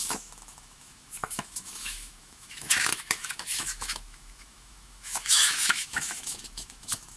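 Paper pages of a small lyrics booklet being turned and handled: soft rustling, with two louder rustles, one about three seconds in and one between five and six seconds.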